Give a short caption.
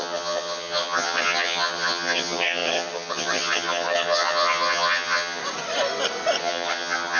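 A man laughing in a long run of short bursts.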